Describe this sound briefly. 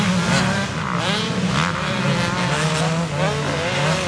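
Several motocross dirt bikes riding the track, their engines revving up and down over and over, with overlapping engine notes rising and falling in pitch.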